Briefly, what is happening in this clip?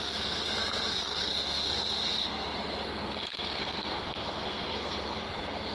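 Outdoor harbour ambience: a steady noise with a faint low hum.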